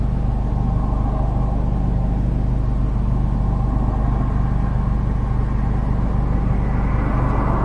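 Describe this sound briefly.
Steady low mechanical hum, like an engine or motor running nearby.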